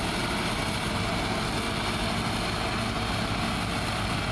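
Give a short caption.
New Holland TC54 combine harvester running steadily while harvesting, its engine and threshing machinery giving an even, unbroken drone.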